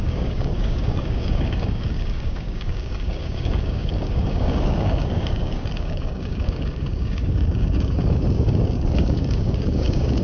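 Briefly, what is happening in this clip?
Wind rushing over the microphone of a moving bicycle rider, a steady low rumble.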